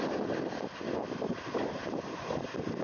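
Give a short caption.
Empty wagons of a cane train rattling and clattering over the rails as they roll past. A car engine runs alongside.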